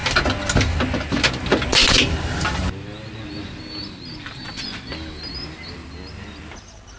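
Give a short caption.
Electric drill driving screws through a board into pallet wood in a run of short bursts, about eight in all, after a few knocks of the wood being set in place.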